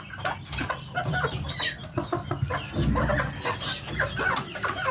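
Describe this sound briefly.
Young chickens clucking and calling in a pen.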